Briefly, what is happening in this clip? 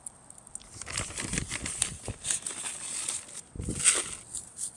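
Hands working loose garden soil and wood mulch around a newly set plant.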